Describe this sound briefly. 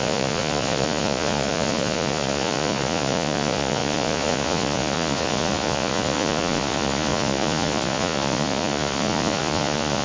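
Small mountain stream cascading over boulders and rock slabs, a loud steady rush of water.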